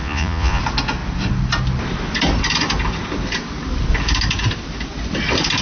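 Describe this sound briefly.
Ratchet wrench clicking in short quick runs as the rear brake caliper carrier bolts of a 2018 Peugeot Boxer are wound in and tightened, with a couple of sharper metal knocks from the tools.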